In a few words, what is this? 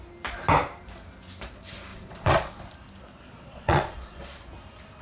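thumps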